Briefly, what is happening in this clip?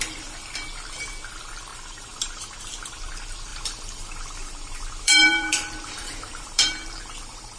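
Steel slotted spoon clinking against a wire-mesh strainer and the frying pan as fried samosas are lifted out of hot oil, over a faint bubbling sizzle of the deep-frying oil.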